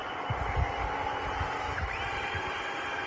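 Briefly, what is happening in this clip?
Spin Master All-Terrain Batmobile RC truck's electric drive motors whining as its tyres churn through pond water.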